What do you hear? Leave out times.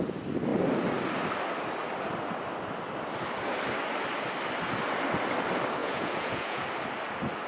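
Surf breaking and washing up onto a sandy beach.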